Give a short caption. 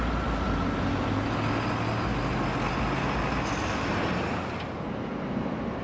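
Airbus A320 jet airliners passing close: a steady, loud rushing jet noise.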